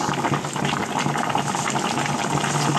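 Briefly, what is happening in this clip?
A pan of fish and vegetable stew boiling hard, with steady bubbling and fine popping.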